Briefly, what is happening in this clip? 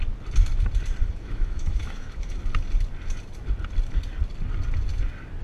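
Mountain bike being ridden over a dirt singletrack trail: a steady low rumble from the tyres and the shaking mount, broken by irregular clicks and rattles from the bike's chain and frame over bumps.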